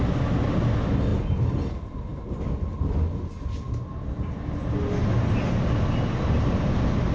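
MBTA Red Line subway train moving slowly, heard from inside the lead car: a steady low rumble of wheels and traction motors on the rails. It eases off for a couple of seconds about one and a half seconds in, with a few faint clicks, then builds back.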